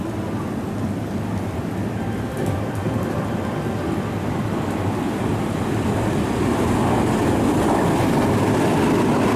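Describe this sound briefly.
Heavy rain falling steadily.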